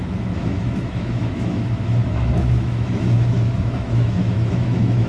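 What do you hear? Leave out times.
Seibu Shinjuku Line electric commuter train running, heard from inside at the front of the car: a steady low rumble of wheels on the rails with occasional clacks from the track.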